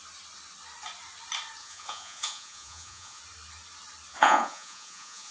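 Utensils and a container clicking lightly against a frying pan several times, then one louder clatter about four seconds in, over a faint sizzle from the pan.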